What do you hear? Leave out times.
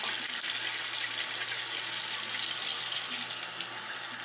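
Bathroom sink faucet running in a steady stream.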